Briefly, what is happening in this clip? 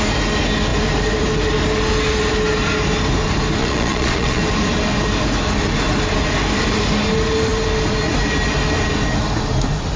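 Union Pacific steam excursion train (Big Boy 4014 with 844) running past, a steady dense rumble of the train on the rails. A brief higher tone rises out of it a couple of times.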